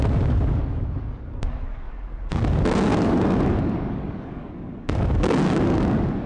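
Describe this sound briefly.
Aerial firework shells bursting overhead.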